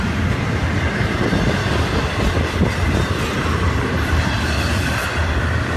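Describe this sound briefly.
Intermodal freight cars of a Florida East Coast train rolling past at close range: a steady rumble of steel wheels on rail, with scattered clacks as the wheels pass over the rail joints.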